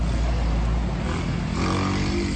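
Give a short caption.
Street traffic: a heavy, steady engine rumble from vehicles going by.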